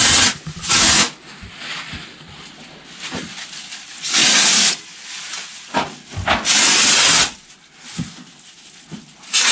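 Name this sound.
spray foam gun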